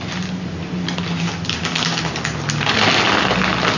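Shelled raw peanuts clattering into a plastic bag, with the bag crinkling. The rattle grows denser and louder about three seconds in, as the cup is tipped out.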